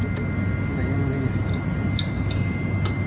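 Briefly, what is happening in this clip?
PCB guide-hole drilling machine running: a steady low hum with a thin, constant high whine. A few light clicks and scrapes come from a brush sweeping drilling chips off the metal drill station.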